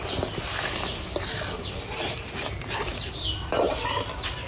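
Metal spatula stirring gravy in an aluminium kadai, with light scraping and small clicks against the pan, and one sharp metal clank about three-quarters of the way through.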